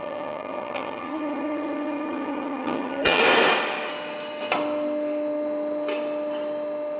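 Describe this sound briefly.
Sunrise IW45MQ hydraulic ironworker running with a steady motor and pump hum. The hum grows heavier as the shear blade comes down.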